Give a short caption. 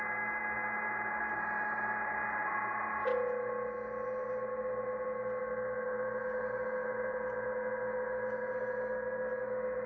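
Several PSK31 digital-mode signals from the 20-metre amateur band, heard through a Tecsun PL-990x shortwave receiver in upper sideband as steady tones at different pitches over band hiss. The tones come and go independently.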